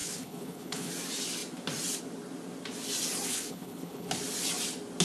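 Chalk stroking across a blackboard: about six short, scratchy strokes in a row, as lines are drawn on the board.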